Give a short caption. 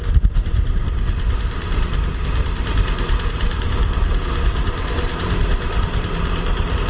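Tractor diesel engine running steadily under load while it pulls a puddling rotavator through deep paddy mud.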